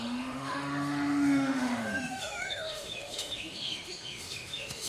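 A cow mooing: one long call of about two seconds that drops in pitch at the end.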